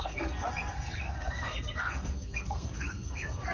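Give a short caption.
A mixed farmyard flock of domestic chickens and Muscovy ducks calling.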